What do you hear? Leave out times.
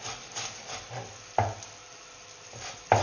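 Kitchen knife chopping parsley on a wooden cutting board: irregular knocks of the blade on the wood.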